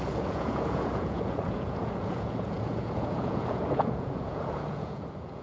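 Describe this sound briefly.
Wind buffeting the microphone over sea waves washing, with a steady low rumble beneath and a couple of brief knocks.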